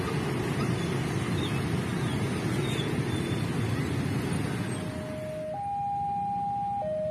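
Dense motorcycle traffic running over a level crossing for about five seconds, then a railway level-crossing warning alarm sounding two alternating steady tones, high and low, each held a little over a second.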